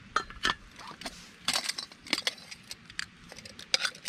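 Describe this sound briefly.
Metal camp cookware being unpacked and handled: a nested bush pot, lid and small kettle clinking against each other and being set down, in many light, irregular metal-on-metal clinks and rattles.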